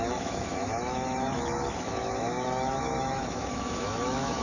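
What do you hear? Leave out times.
Rhino 1000 portable band sawmill running, its blade cutting along a log.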